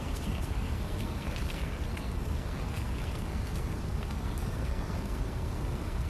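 Light splashing of lake water as a hand dips and moves in it at the water's edge, over a steady low rumble.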